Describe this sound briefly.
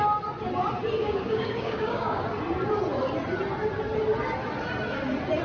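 Chatter of many voices talking at once, children among them, echoing in a large hall.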